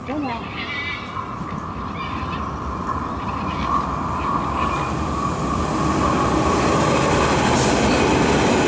Wedding, Berlin, Germany - Foxes playing!
Foxes make some pretty bloodcurdling sounds. These were out of sight down in the railway cutting, but attracted listeners nevertheless.